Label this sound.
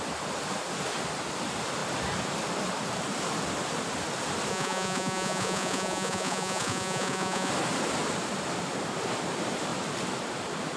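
ocean waves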